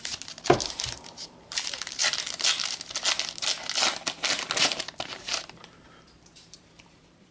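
Panini Adrenalyn XL trading-card packet crinkling as it is handled and torn open, a dense run of crackling for about six seconds with a knock about half a second in. The crackling dies away over the last couple of seconds.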